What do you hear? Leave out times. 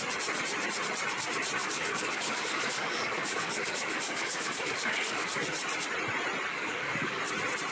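Raw potato being grated on a stainless-steel box grater: a steady run of quick rasping strokes, one after another.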